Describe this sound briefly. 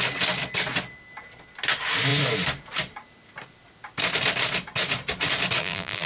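1892 Chicago No. 1 (Munson) typewriter being typed on.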